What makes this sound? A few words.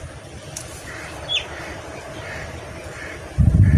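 crow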